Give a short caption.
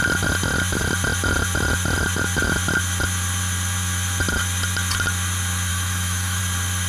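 IBM Travelstar 25GS 2.5-inch IDE hard drive (five platters, 5411 rpm) seeking hard under a read/write benchmark.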